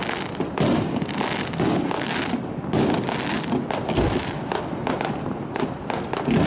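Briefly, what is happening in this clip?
Fireworks display: aerial shells bursting in a rapid run of bangs with crackling between them.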